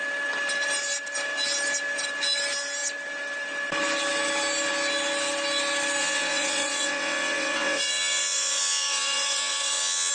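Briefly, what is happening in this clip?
Combination jointer-planer running, its motor giving a steady hum while the cutter head planes wooden boards with a hissing shave. The sound changes abruptly several times.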